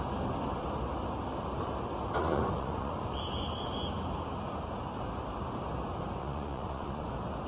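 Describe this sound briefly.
City street traffic heard from above: a steady hum of passing cars.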